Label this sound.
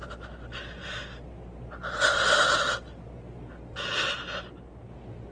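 breathing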